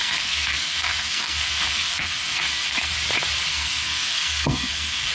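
Ground beef sizzling in a cast-iron skillet while a wooden pepper mill is twisted over it, a run of light clicks roughly two or three a second. A single sharper knock comes about four and a half seconds in.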